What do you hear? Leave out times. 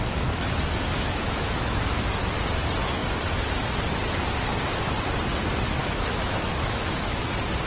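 Steady rain falling in an even wash.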